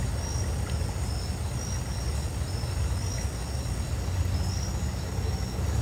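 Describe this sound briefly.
Crickets chirping in a steady, evenly pulsing high trill, over a low steady rumble.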